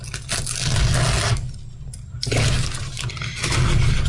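Two-ply paper napkin being peeled apart into its layers and handled, the thin paper rustling and crinkling in two spells of about a second each.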